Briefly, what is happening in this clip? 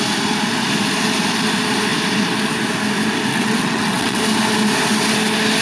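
Claas Jaguar 970 self-propelled forage harvester chopping maize, with a Fendt 720 Vario tractor and silage trailer running alongside.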